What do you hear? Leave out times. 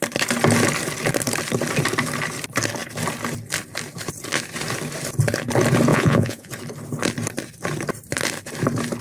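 Gym chalk crushed and crumbled in bare hands: dry crackling and crunching of breaking chalk pieces and powder.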